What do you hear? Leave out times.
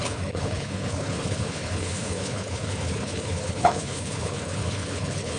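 Boiled white chickpeas frying in masala in an aluminium pot: a steady low sizzle, with a few clinks of the steel spoon against the pot as they are stirred.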